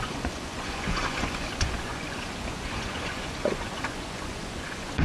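Kayak paddle strokes dipping in the water, with a few light knocks, and one loud thump near the end.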